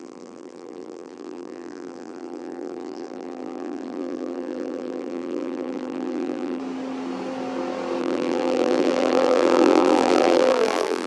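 A motor vehicle passing by: a steady engine hum builds louder for about ten seconds, peaks, and drops in pitch as it goes past, then eases off a little.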